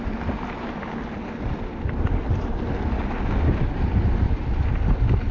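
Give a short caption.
Wind buffeting the microphone of a camera on a moving enduro e-bike, a heavy, steady rumble with small scattered knocks from riding the trail.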